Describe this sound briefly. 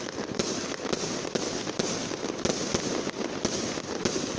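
Aerial fireworks display.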